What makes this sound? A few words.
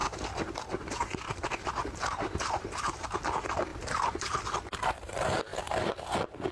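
ice crunching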